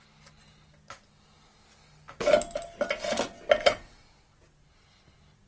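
A removed circuit board and its hardware set down on a wooden workbench: a short burst of clatter and clinks about halfway through, with a brief metallic ring.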